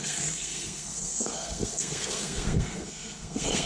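Scoop-and-bucket handling as dry meal is scooped and tipped into a rubber bucket: a few soft knocks, the loudest near three seconds in, over a faint background.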